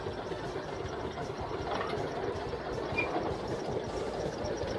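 Jenbacher JW 15 narrow-gauge diesel locomotive engine running with a rapid, steady beat as it pulls passenger cars slowly past. A brief high squeak about three seconds in.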